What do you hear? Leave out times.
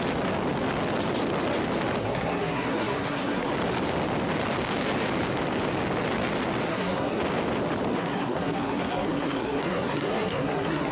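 An Indian Railways EMU local train running at speed, heard on board: a loud, steady rumble of wheels on the rails, with wind on the microphone.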